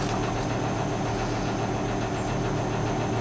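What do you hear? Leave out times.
Steady low hum with a faint high-pitched whine over it.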